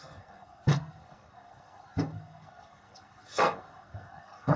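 Kitchen knife chopping down onto a cutting board: about six separate knocks at irregular intervals of roughly a second.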